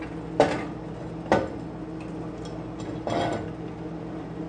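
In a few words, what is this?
pot and plate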